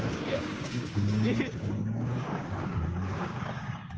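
Front-wheel-drive car engine revving up and down in steps as the car slides sideways across loose gravel and dirt, with a steady hiss of tyres and spraying stones.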